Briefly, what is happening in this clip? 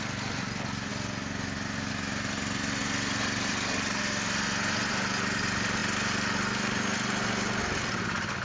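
Small petrol engines of a rubber-tracked motorised wheelbarrow carrying a wood chipper, running steadily.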